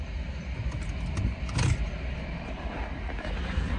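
Steady low vehicle rumble heard from inside a car as the freight train clears a grade crossing, with one sharp thump about two seconds in.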